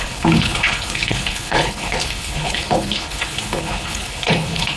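Panada dough pastries sizzling and crackling as they deep-fry in hot oil in a pan, with frequent sharp pops. A metal spoon stirs and turns them in the oil.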